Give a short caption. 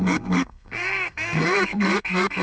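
Mallard duck call blown in two runs of loud, close hen-mallard quacks, about a dozen notes in all.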